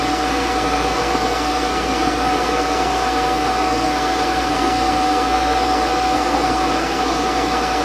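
A steady fan-like hum with a constant mid-pitched whine that swells slightly at the start, then holds even.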